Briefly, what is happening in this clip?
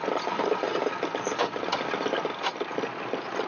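Wet crab-pot rope being hauled hand over hand over the side of an aluminium tinny.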